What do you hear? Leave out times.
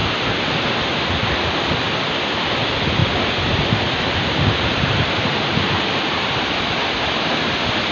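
Tall waterfall pouring into its plunge pool: a steady, loud rush of falling water.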